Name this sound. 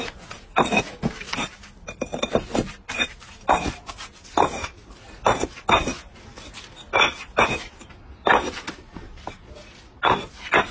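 paving blocks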